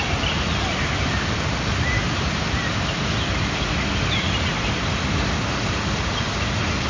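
A few faint, short bird chirps scattered over a steady outdoor hiss.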